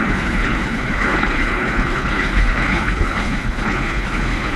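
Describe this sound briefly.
Wind rushing over a helmet camera's microphone as a horse canters across grass on a cross-country course, steady throughout.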